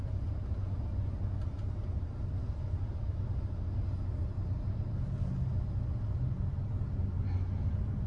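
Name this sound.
car engine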